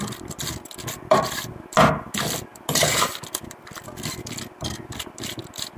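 Wooden spoon stirring and scraping cubed chicken around an aluminium pot: many quick clicks and scrapes, with a few sharper knocks against the pot about one and one and a half seconds in.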